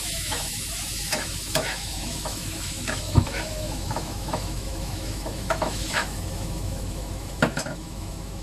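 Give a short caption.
Onions and chicken sizzling in a nonstick frying pan while a plastic spoon stirs them, with short scrapes and taps of the spoon against the pan.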